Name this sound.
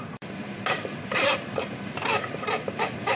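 sieve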